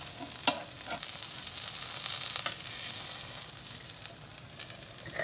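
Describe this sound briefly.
Tomato and egg omelette sizzling in a frying pan as the lid comes off.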